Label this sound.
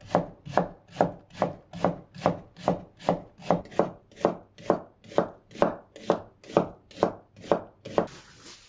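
knife chopping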